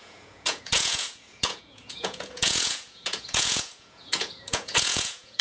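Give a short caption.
Cordless drill-driver with a 13 mm socket tightening the nuts on a gearbox side cover. It runs in many short bursts, its torque clutch slipping with a ratcheting clicking as each nut comes tight on the low clutch setting.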